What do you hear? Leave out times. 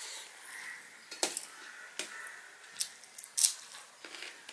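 A hand mixing rice and vegetables on a stainless steel plate: soft squishing with scattered sharp clicks and taps of fingers and food against the metal, along with chewing.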